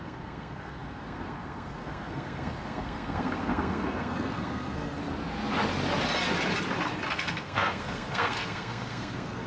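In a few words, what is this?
vehicle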